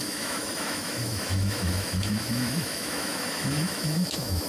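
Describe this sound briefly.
Propane torch flame hissing steadily as it heats a copper pipe and brass valve joint for soldering, with uneven low rumbling and a few faint clicks.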